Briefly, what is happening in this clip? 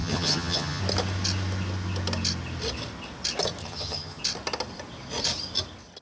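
Marble-run automaton running: a steady stream of light clicks and taps from its mechanism and marbles over a faint steady hum from its gear motor.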